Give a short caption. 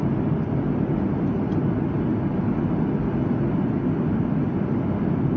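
Steady cabin noise of a Boeing 737 MAX 8 at cruise: the low rumble of its engines and the airflow, heard from a window seat inside the cabin.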